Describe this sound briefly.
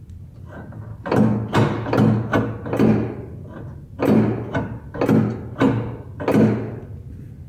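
Go-kart pedal linkage being worked: steel pushrods, rod ends and coil return springs rubbing and clattering.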